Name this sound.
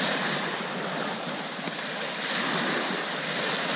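waves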